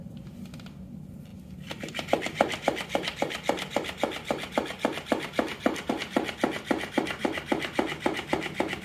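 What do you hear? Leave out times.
Electric flopping-fish cat toy flapping on a hardwood floor.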